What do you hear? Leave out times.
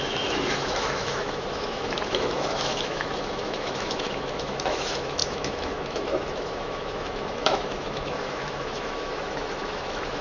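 Thick potato curry simmering in an open pot: a steady bubbling hiss with occasional soft pops.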